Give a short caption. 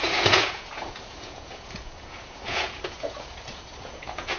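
A plastic drinks bottle filled with dry kibble being nosed and pushed about by dogs on a wooden floor: crinkling plastic and rattling kibble in irregular bursts.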